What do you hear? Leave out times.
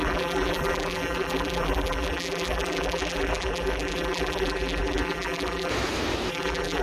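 Covered hopper cars of a freight train rolling across a steel deck trestle: a steady rumble and rattle of wheels on the bridge.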